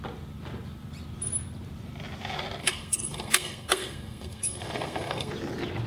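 Manual caulking gun being worked along the door trim: a few sharp clicks of the trigger and plunger rod, bunched together about two and a half to four and a half seconds in, over a steady low background hum.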